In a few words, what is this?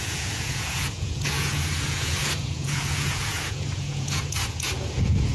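pressure sprayer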